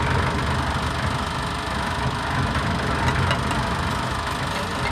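A small electric mortar mixer running steadily, while a paper cement sack's top is torn open by hand, with paper rustling and a few sharp clicks about three seconds in.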